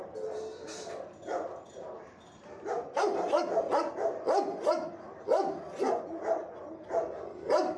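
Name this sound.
dog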